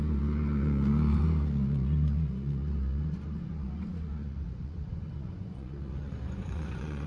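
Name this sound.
vehicle engine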